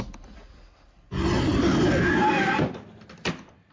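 A leather suitcase rattling and knocking from inside as something in it stirs: a sharp click near the start, about a second and a half of dense rattling in the middle, and another sharp click near the end.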